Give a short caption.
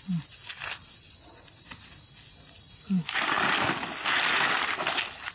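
Steady high-pitched chorus of insects.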